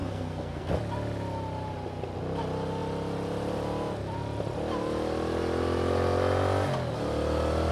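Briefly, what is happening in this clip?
A 2021 Yamaha MT-07's 689 cc parallel-twin engine on the move through its stock exhaust. The revs rise and fall again and again.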